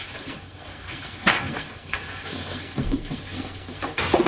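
Animals shuffling about in a barn, with a few scattered knocks over a steady low hum.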